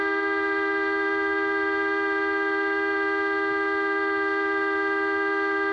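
A wrecked coach's horn sounding continuously on one steady, unwavering note.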